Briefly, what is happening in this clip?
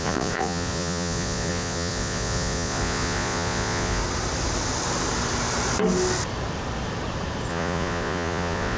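Steady background noise with a few sharp knocks.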